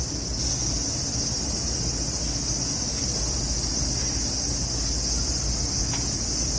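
Steady high-pitched drone of insects over a low, even background hum, with one faint tick about five and a half seconds in.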